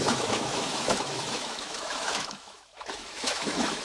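A hooked muskie thrashing and leaping at the water's surface: two long stretches of splashing with a brief lull about three seconds in.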